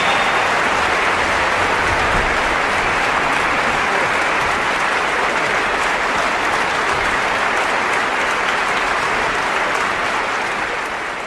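Audience applause, a steady patter of many clapping hands that fades out near the end.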